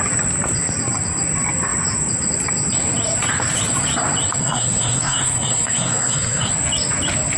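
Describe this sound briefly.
Forest ambience: a steady high-pitched insect drone.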